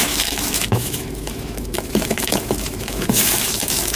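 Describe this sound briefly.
Hands crushing and squeezing a crumbled reform of gym chalk, cornstarch and calcium carbonate: a continuous crunching and crumbling with many small crackles.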